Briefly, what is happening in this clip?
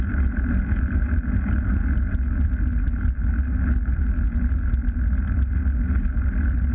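Steady wind rumble on a bike-mounted camera's microphone, with the knobby tyres of a mountain bike rolling on the lane.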